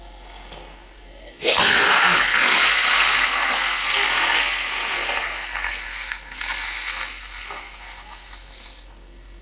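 A young child letting out a long raspy, hissing breath through an open mouth. It starts with a sudden loud burst about one and a half seconds in, surges again a second later, and fades away over the following few seconds.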